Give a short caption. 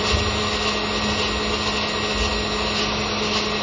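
Small electric motor of a remote-controlled toy tower crane running steadily.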